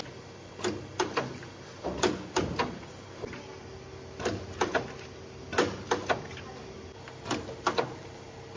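Small bench press machine clacking as sandal insoles are fed under its pressing head, its strokes coming in quick runs of two or three about every second and a half, with a faint steady motor hum.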